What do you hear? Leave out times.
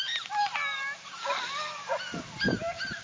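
Redbone Coonhound puppies whining and yipping in a string of short, high-pitched cries that bend up and down in pitch.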